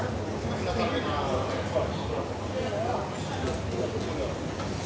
Soundscapes > Urban
AMBTran Trainstation GILLE VIENNA ZoomH3VR 2026-01-12 BFormat 5.6 16
3d, ambisonics, announcement, people, public, trainstation